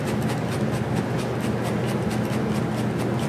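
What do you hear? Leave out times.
Felting pen tool with two barbed needles stabbing rapidly and evenly into loose wool, a quick steady run of faint scratchy pokes as wool fluff is felted onto a needle-felted owl's body.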